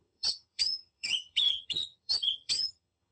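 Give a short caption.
Orange-headed thrush (anis merah) singing loudly in bursts of high, rapid whistled phrases, about six of them, with short pauses between.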